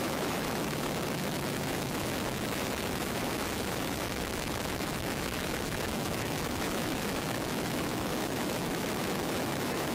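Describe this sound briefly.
De Havilland Tiger Moth biplane in flight through aerobatic manoeuvres: its four-cylinder inline engine running under a loud, steady rush of wind over the microphone.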